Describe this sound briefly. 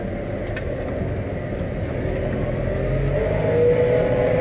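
Steyr 4130 Profi CVT tractor's diesel engine running steadily under load, heard from inside the cab.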